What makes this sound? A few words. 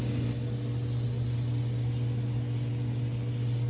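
hum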